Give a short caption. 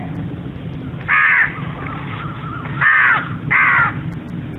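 A crow cawing.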